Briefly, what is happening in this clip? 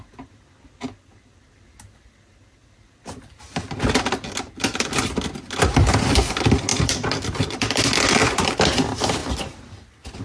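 Fingernails and hands handling a cardboard advent calendar and its small packaged items: rapid clicking, tapping and crackling in two long stretches, with a few single sharp clicks and quiet gaps between.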